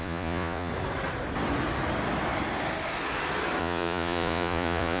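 Steady motor-vehicle noise: engines running and street traffic, with no distinct events standing out.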